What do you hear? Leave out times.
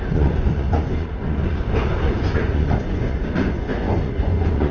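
Inside a moving passenger train carriage: the steady rumble of the wheels on the track with the clickety-clack of rail joints.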